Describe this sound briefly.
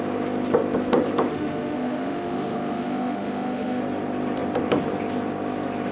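Aquarium air pump humming steadily, with the air stone bubbling in the tank. A few brief clicks break in now and then.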